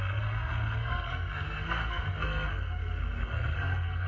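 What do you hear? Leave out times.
Yamaha YXZ1000R side-by-side's three-cylinder engine running under way, heard from inside the cab.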